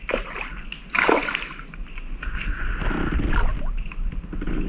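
Irregular water splashes and sloshing close beside a kayak.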